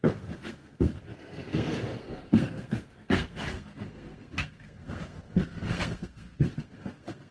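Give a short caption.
Footsteps and scuffs on a debris-strewn floor.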